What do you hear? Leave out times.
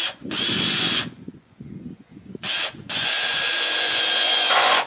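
Cordless drill/driver driving screws into plywood: a few short trigger pulls.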